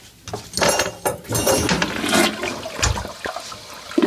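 Toilet flushing: water rushing through the bowl, getting louder near the end.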